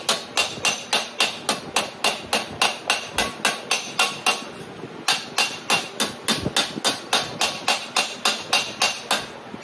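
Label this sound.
hammer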